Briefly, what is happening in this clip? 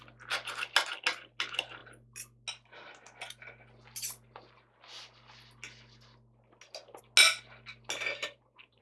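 Knife and fork clinking and scraping on a plate while cutting up a fried breakfast: irregular sharp clicks with short stretches of scraping.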